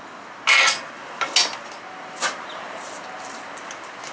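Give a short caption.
Metal hand tools and hardware clinking and clattering in scattered sharp clicks.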